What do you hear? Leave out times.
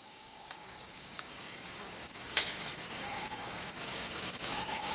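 Underwater reef ambience picked up by a video camera in its housing.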